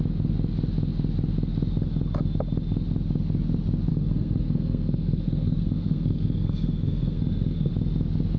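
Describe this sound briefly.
Large engine running steadily close by: an even, low drone that holds the same pitch throughout.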